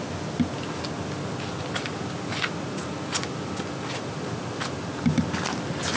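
A few soft thumps and light clicks from high-heel mule slides shifting on a carpeted floor, over quiet room tone: one thump just under half a second in and a quick pair of thumps near the end.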